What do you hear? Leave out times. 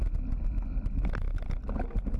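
Mountain bike ridden fast over rough ground: a steady wind rumble on the microphone, with frequent knocks and rattles from the bike.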